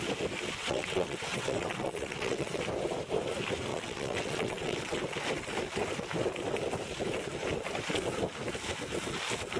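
Tyres of a recumbent pedal quad rolling over a rough, gravelly road: a steady rumble with many small rattles and clicks, mixed with wind buffeting the bike-mounted camera's microphone.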